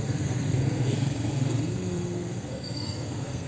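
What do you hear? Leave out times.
Steady low rumble of street traffic, with vehicle engines running.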